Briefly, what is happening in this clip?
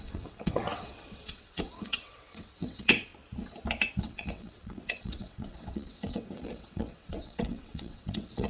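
Quarter-inch nut driver turning the crankcase bolts on a McCulloch Pro Mac 850 chainsaw engine block, giving faint scattered metal clicks and taps.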